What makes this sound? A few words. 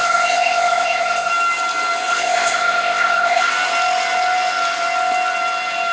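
warning siren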